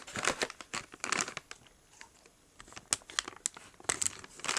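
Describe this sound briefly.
Plastic dog-treat bag crinkling as hands handle it and pull it open. It comes in two spells.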